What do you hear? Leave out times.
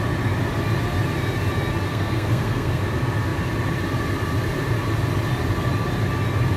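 Steady rush of airflow in the cockpit of a PIK-20E glider in flight, with faint steady high tones above it.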